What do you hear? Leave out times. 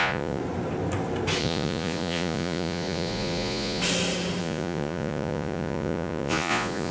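An electric hand dryer winding down.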